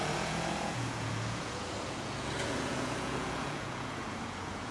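A motorcycle engine pulling away up the street, its exhaust note fading out in the first couple of seconds, leaving steady road traffic noise from the cars around it.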